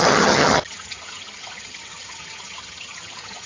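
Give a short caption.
Water rushing steadily over rocks in a small cascade into a pool.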